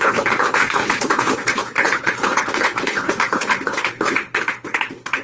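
Audience applauding: dense clapping that thins out to a few scattered claps near the end.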